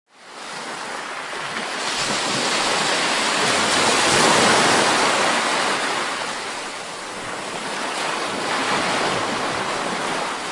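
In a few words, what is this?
ocean waves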